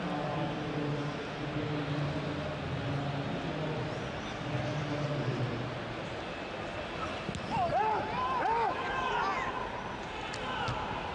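Ambience of a football stadium without spectators: a steady wash of background noise with faint distant voices. About seven and a half seconds in there is a single sharp knock, then several loud shouted calls from people on the pitch.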